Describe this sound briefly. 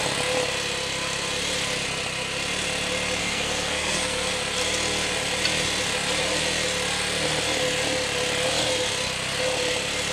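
Chinese TDR 300 dirt bike engine running under a rider on a rough single track, its pitch rising and falling in steps as the throttle changes. Wind and ground noise sit over it, and a steady whine runs underneath.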